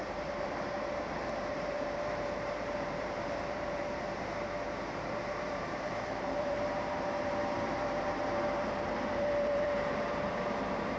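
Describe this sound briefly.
SKJ450 pellet mill line running steadily, with its electric motors, belt conveyor and pellet mill working together. A constant mechanical din with one clear steady hum held above it.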